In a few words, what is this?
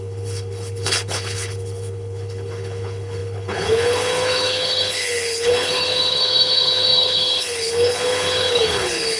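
power tool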